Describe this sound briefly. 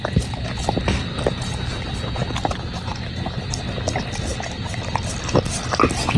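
Pit bull licking and chewing a chocolate-coated ice cream bar on a stick.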